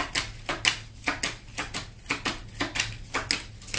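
A deck of tarot cards being shuffled by hand: a quick, steady run of card slaps and clicks, about four or five a second.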